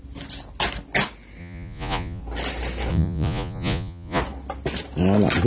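Footsteps and rustling handling noise of a phone being carried by a man walking: short irregular knocks about every half second to second. A man's voice starts near the end.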